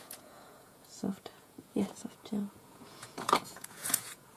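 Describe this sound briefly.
Flat brush spreading glue over a paper journal page and a hand rubbing the page down: soft, scattered brushing and rubbing strokes on paper.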